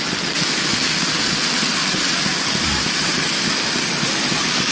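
Steady hissing and sizzling from a camp stove with a pot of shrimp cooking in butter on it.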